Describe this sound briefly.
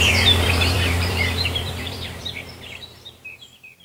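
Birds chirping over a low steady hum.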